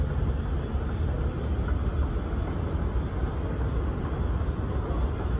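Steady low rumble under an even background hiss: airport terminal ambience picked up on a handheld phone.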